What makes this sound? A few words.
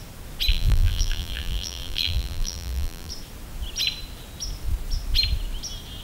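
songbirds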